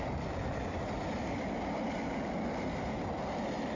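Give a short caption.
Electric-hauled container freight train passing through a station at speed.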